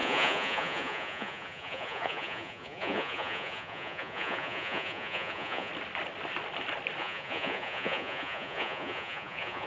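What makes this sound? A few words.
water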